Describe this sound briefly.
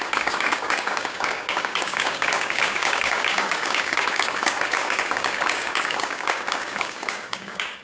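Audience applauding.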